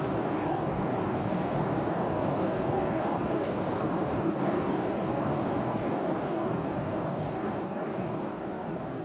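Steady cabin noise of a jet airliner in flight: engine and airflow roar heard from inside the passenger cabin, fading gradually over the second half.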